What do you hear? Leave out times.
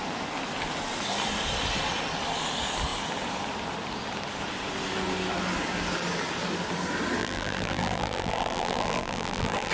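Street traffic on wet roads.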